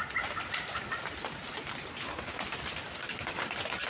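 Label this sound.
bird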